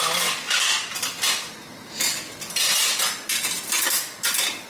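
Metal kitchen utensils clinking and clattering against each other at irregular intervals as someone rummages through a utensil holder looking for tongs.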